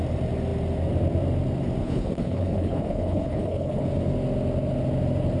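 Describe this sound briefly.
A vehicle engine running steadily, a low even hum that holds through the whole stretch, with a few faint clicks.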